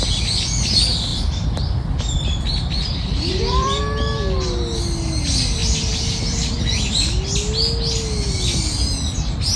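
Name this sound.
cat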